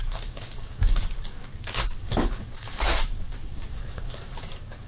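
Foil wrapper of a baseball card pack crinkling and tearing as it is opened by hand, with rustling and several sharp crackles, the loudest about three seconds in.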